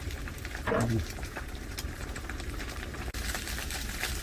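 Beaten eggs sizzling softly in a small frying pan, with light crackles and the clicks of chopsticks stirring; the sizzle grows a little louder after about three seconds. A short murmur of voice about a second in.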